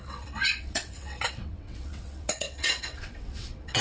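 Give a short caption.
A spoon knocking and scraping against a mixing bowl in irregular clinks, emptying the last of the egg mixture into a frying pan.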